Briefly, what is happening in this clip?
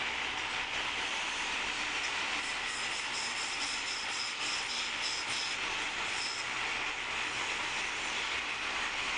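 Wood lathe turning a wooden rolling pin, with a hand-held chisel cutting into the spinning wood: a steady scraping over a low, even hum.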